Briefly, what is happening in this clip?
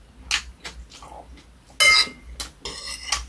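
Eating sounds: a man chewing mouthfuls of food while metal chopsticks and a spoon click and scrape against porcelain bowls, in scattered short clinks.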